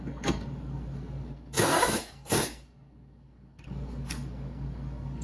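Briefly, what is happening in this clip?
King Canada KC20VS bench mill running steadily with a drill bit in its chuck, light scattered ticks over the motor hum as the bit is brought to the metal plate.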